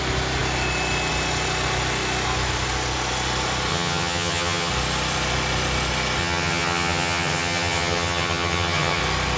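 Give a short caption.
The Kohler 27 hp V-twin petrol engine of a Vermeer SC252 stump grinder, running steadily.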